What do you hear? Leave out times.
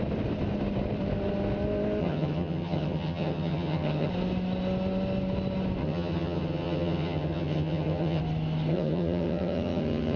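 Juno SSE race car's Honda Type R engine heard from the cockpit under racing load.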